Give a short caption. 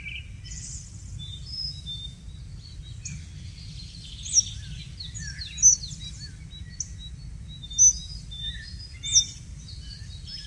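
Several small birds chirping and singing at once, short high calls and trills overlapping throughout, with a few louder calls standing out. A low steady rumble lies underneath.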